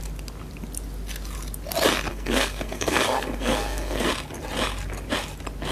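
Crunchy seaweed-teriyaki snack crackers being chewed. After a quiet start comes a run of crisp crunches, about three a second, from about two seconds in until near the end.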